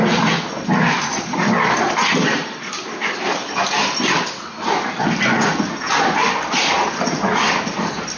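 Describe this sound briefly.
Alaskan Malamute puppy and young golden retriever wrestling and biting at each other, vocalizing in short, irregular bursts of yips, whines and barks throughout.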